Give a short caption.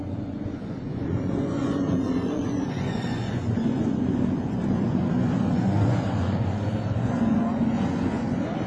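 Stock-car racing cars' engines running hard on a circuit, the pitch rising and falling as they accelerate and lift off.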